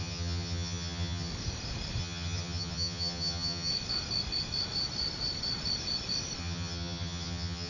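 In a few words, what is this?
insect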